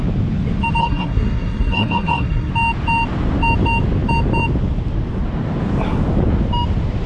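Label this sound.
metal detector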